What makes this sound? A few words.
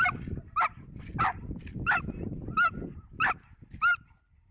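dog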